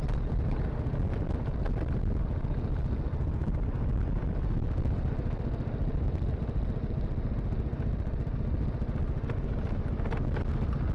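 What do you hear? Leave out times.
Motor scooter engine running steadily under loud, constant wind and road rumble while riding, with a few sharp knocks.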